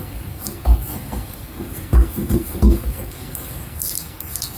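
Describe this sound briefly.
Hands patting and pressing a ball of bun dough flat on a mat.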